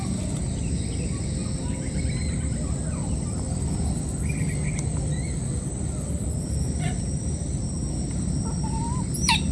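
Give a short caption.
Outdoor ambience.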